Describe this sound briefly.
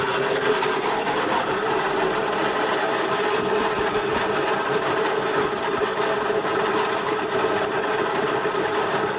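Motor-driven corn grinding mill running steadily, grinding dried corn into meal, with a constant hum under its grinding noise.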